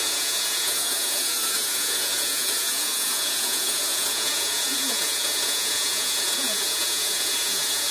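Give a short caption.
Large vertical band saw running steadily as wooden boards are fed through its blade and ripped lengthwise: a continuous, even sawing noise with no pauses.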